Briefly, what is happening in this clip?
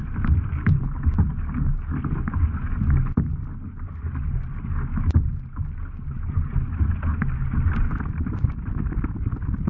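Wind buffeting the microphone of a bow-mounted camera on a racing surfski, over water rushing and splashing along the hull as the paddler's wing paddle strokes on either side. Scattered sharp ticks run through it, like spray droplets striking the camera.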